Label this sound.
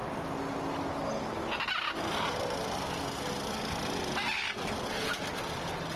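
macaw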